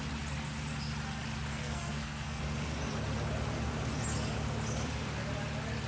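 Outdoor ambience: a steady low hum with a high, even buzz above it that stops about four and a half seconds in and comes back near the end, and a few faint short chirps.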